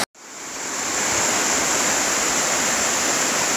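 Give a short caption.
Whitewater rushing down a rocky cascade.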